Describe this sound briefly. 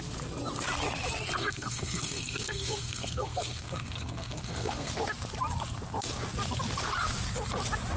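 Flock of free-range chickens clucking, many short calls overlapping.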